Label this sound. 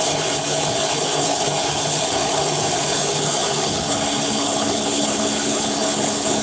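milking machine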